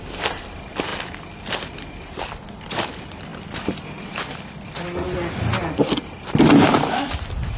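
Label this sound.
footsteps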